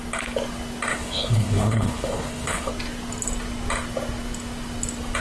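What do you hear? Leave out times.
Scattered, irregular clicks of a computer mouse and keyboard, over a steady electrical hum.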